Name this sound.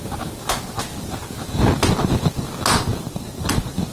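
dough slapping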